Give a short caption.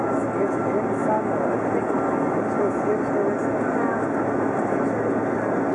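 Steady engine and airflow noise inside an airliner cabin in flight, an even rush at a constant level with a few faint steady tones.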